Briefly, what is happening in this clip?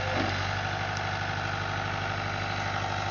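New Holland 785 skid steer's engine running steadily.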